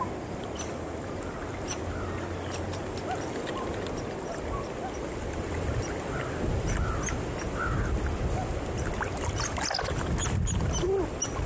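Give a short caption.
Wind rustling dry autumn leaves.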